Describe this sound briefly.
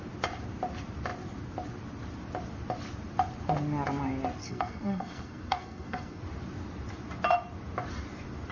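A wooden spatula stirring cashews in a ceramic-coated wok and scooping them out, making a string of light irregular taps and scrapes against the pan.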